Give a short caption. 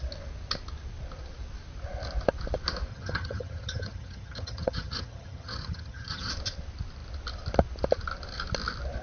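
Close handling noise from gloved hands working a drain inspection camera's coiled steel cable and its cases: rustling, scraping and scattered small clicks.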